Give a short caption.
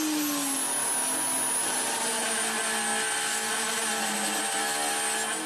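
Electric saw starting up and running, its motor pitch sagging several times as it cuts wood.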